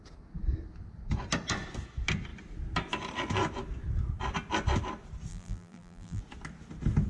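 Irregular scraping and knocking of metal as a pry bar and mounting bolt are worked into the rear leaf spring's hanger on a Club Car golf cart.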